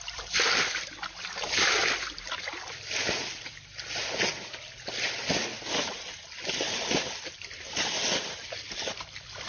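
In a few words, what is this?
water splashing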